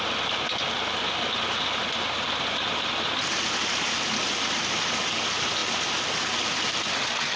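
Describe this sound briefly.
Water from a tube-well turbine pump gushing out of a pipe and splashing into a concrete tank, over the steady running of a Fiat 480 tractor's diesel engine, which is driving the pump.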